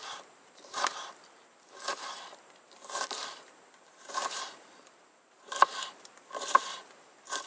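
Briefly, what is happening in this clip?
Knife slicing an onion on a wooden cutting board.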